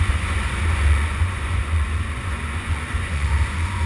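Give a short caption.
Wind rumbling on the microphone of a motorcycle riding on a gravel road, with the bike's engine and tyres under it.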